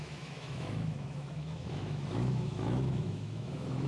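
Toyota Land Cruiser 100-series engine pulling through soft desert sand. The engine note swells, eases and then climbs again as it revs up near the end.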